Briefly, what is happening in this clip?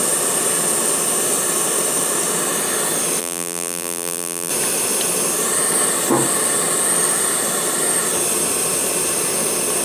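Propane torch flame hissing steadily as it heats a 12-gauge copper wire splice for soldering, with one short click late on.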